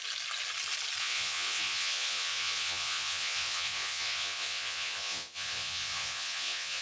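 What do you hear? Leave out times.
Bluefish pieces frying in about half an inch of hot oil in a pot, a steady sizzle, with the fish still cooking on its first side before the flip.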